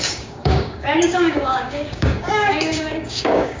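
A basketball being dribbled on a concrete patio: four sharp bounces at uneven intervals.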